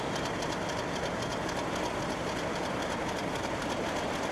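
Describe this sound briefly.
British Rail Class 50 diesel-electric locomotive's English Electric 16-cylinder engine running steadily as the locomotive moves slowly past hauling goods wagons, with the rumble of the train rolling on the track.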